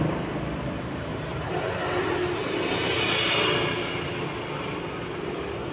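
Steady background road-traffic noise, with a vehicle passing that swells and fades about three seconds in.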